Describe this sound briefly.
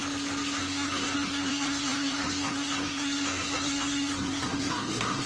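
Workshop machinery running steadily: a motor's constant hum with a whirring noise over it, with no clear hammer blows.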